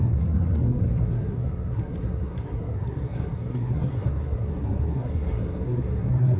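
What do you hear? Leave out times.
Car engine and road noise heard from inside a moving car.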